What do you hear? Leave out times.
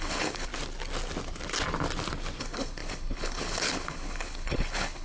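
Styrofoam packing and foam wrap being pulled out of a cardboard box. It makes continuous crinkling and rustling, with a few sharp cracks.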